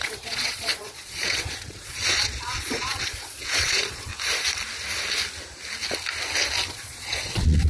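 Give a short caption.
Footsteps crunching through dry pasture grass as the phone is carried.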